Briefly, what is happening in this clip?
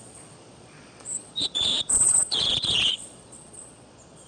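Small woodland songbirds, a European robin among them, chirping and singing in short, high phrases, with a few soft knocks.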